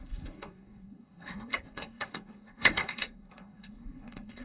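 Small round bathroom extractor fan being handled on the wall: a handful of sharp clicks and knocks on its plastic grille and housing, with a faint steady hum from the fan motor starting about one and a half seconds in.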